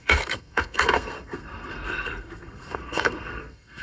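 A loaded polymer magazine being handled and seated into an AR-15-type rifle's magazine well: a few sharp plastic-and-metal clicks in the first second, the loudest two about a second apart, then one more click about three seconds in.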